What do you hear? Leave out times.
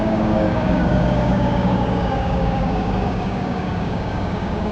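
Solaris Urbino III 12 city bus with a Voith automatic gearbox, heard on board while driving. The whine of the engine and driveline falls steadily in pitch over a low rumble, and the sound eases slightly as the bus slows.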